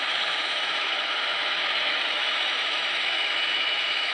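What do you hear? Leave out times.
ATR 72-500's Pratt & Whitney PW127-series turboprop engine running steadily while the aircraft stands parked, a constant rushing noise with a thin high turbine whine over it.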